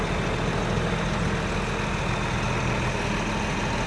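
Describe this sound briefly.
An engine running steadily at an even speed.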